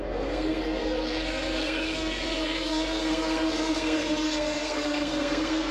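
Pack of racing snowmobiles running flat out on the ice oval: a loud, steady, high-pitched engine drone from several sleds at once, wavering slightly as they pass.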